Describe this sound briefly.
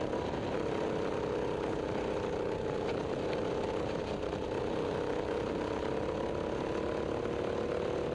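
Go-kart engine running under load, heard from the driver's seat, its pitch rising and falling with the throttle through the corners.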